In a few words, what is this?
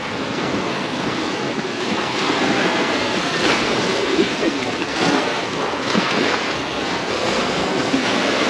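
ocean waves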